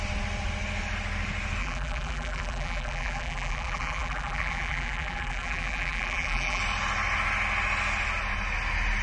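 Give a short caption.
Diesel engine idling steadily: a low, even hum with a few steady tones over it.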